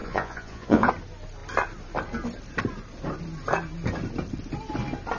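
Fired clay bricks clinking and knocking against one another as they are picked up and stacked by hand, a series of irregular sharp clinks with a short ring.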